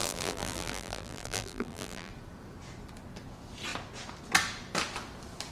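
Stiff plastic sheet rustling and crackling as it is handled and flapped, in scattered sharp crinkles, the loudest about two-thirds of the way through.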